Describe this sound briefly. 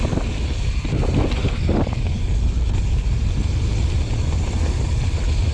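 Wind buffeting the microphone over the steady rumble of a mountain bike's tyres on a gravel trail, with frequent short rattles and knocks from the bike over bumps.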